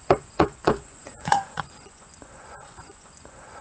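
About six sharp taps in quick succession over the first two seconds: a mesh strainer knocked down onto a coffee filter to shake out wet, washed cucumber seeds.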